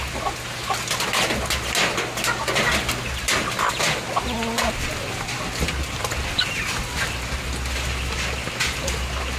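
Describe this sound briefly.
Shamo-Sasso cross chickens clucking, with short calls and scattered sharp clicks and taps.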